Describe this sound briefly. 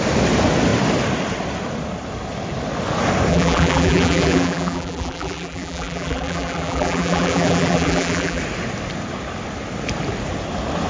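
Ocean surf washing onto the shore of a bay.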